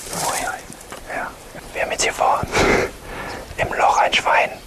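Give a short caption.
Two men whispering to each other in short hushed exchanges.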